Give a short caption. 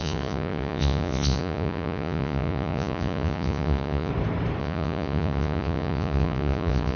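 Hand-sanding the edges of painted wooden cutout pieces: a steady fine scratching of abrasive rubbing on wood.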